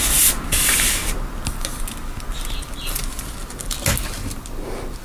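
Soft rustling and crinkling of a plastic-covered diamond painting canvas being turned and handled on a table, then a single sharp tap about three and a half seconds in.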